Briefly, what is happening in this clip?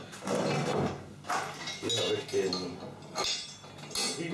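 Irregular metal-on-metal clanks and clinks as a steel tractor top link and its pin are shifted about inside a welded steel bracket.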